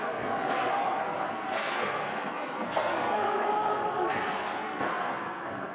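Ice hockey game heard rinkside: spectators' voices with a few sharp knocks of play against the boards and glass, the loudest about two and a half seconds in.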